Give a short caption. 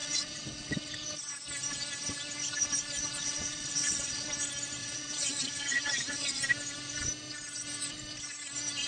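Bench grinder running steadily with a constant motor hum while metal exhaust tube is ground against its wheel, a continuous shrill grinding hiss that rises and falls as the pipe is pressed on and moved.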